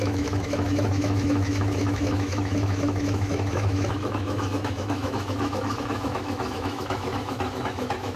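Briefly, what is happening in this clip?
Slime squeezed through a metal meat grinder's plate, with a dense wet crackle over a steady machine hum.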